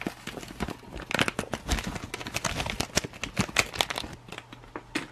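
Thin plastic ration bag crinkling and rustling in a dense run of small crackles as seasoning powder is shaken in from a paper packet and the rice inside is mixed.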